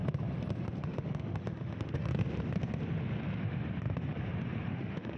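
Aerial fireworks display going off in a continuous barrage of overlapping bangs and crackles.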